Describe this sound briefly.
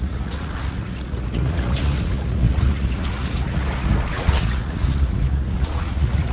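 Wind buffeting the microphone in a steady low rumble, with faint footsteps on gritty sand and shards.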